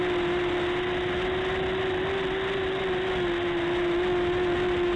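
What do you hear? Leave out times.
Xuas MR 270 multirotor's motors and propellers whining steadily in flight, picked up loud and close by the small camera riding on it, over a rushing hiss.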